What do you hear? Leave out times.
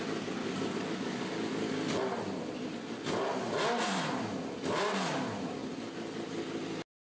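Suzuki GSX-R1000 inline-four engine running through a custom-shortened 6-inch slip-on exhaust, idling steadily.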